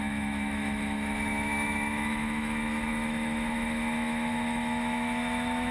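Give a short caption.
Motorcycle engine heard onboard at speed on a race track.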